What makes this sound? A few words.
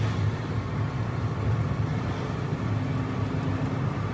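bus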